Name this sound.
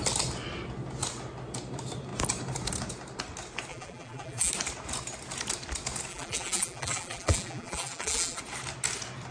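handling noise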